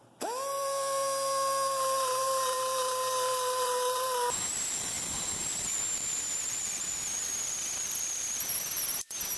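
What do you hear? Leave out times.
Air-powered die grinder with a carbide burr.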